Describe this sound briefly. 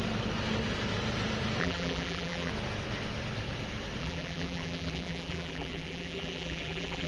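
Engine of a six-wheel Jiger ATV running steadily as it drives.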